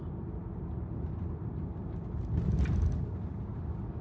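Steady road and engine rumble heard inside a moving car's cabin, swelling briefly a little past halfway.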